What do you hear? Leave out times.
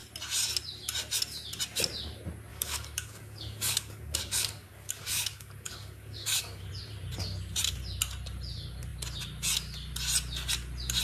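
Many short, sharp scraping strokes repeated through the whole stretch.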